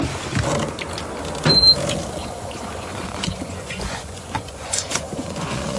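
Clothing rustle and phone handling noise as a person climbs down out of a truck cab, with a sharp click a little under one and a half seconds in and a dull knock about five and a half seconds in.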